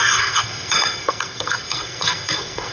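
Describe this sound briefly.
A metal fork stirring spices into yogurt in a ceramic plate, with irregular sharp clinks and scrapes against the plate.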